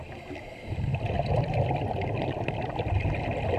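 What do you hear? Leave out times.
Scuba diver breathing through a regulator, heard underwater.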